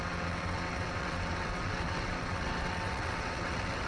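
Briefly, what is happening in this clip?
Velocity II flying-wing model plane in flight, heard from a camera on board: a steady motor-and-propeller whine under heavy wind rush on the microphone.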